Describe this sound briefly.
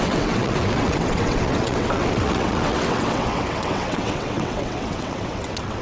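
Surf washing and splashing against the jetty's rocks, a steady rush of water, with a few faint clicks.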